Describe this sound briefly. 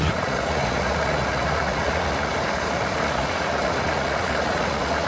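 A faint steady high tone.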